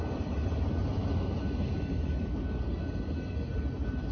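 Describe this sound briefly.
Freight train of flatcars loaded with large steel pipe rolling steadily past, a continuous loud rumble of wheels on rail, with a faint steady high tone running through it.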